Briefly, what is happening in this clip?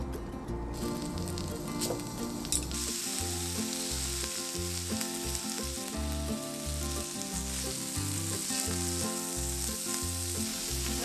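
Slices of beef sizzling on the hot plate of an electric multi-grill.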